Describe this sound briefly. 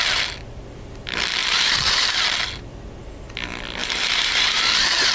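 Electric drill motor running in bursts as the trigger is pressed and released.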